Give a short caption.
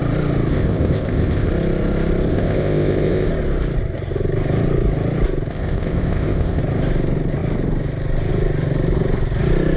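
Motorcycle engine running hard over rough ground.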